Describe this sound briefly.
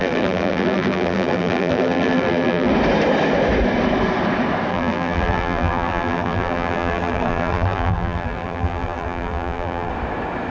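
Diesel trains passing close by: engine running under power together with the noise of the wheels on the rails.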